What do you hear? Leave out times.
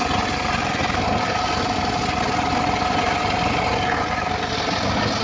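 Homemade circular-saw sawmill running steadily, its engine-driven blade humming.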